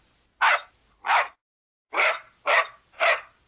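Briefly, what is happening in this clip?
A dog barking: about nine short, sharp barks in quick, uneven succession.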